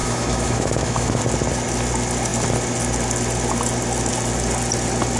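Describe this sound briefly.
Aquarium filter pump running steadily: a low hum under a constant trickle of water.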